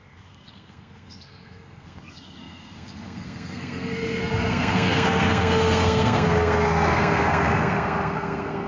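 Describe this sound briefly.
A road vehicle driving past.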